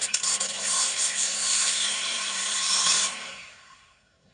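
Cordless angle grinder running and grinding against a steel plate, a steady motor whine under a harsh rasp; the pitch steps up about two seconds in, then the grinder is switched off just after three seconds and winds down.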